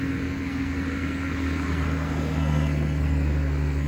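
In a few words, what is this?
truck engine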